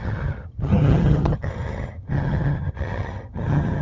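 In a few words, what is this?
breathing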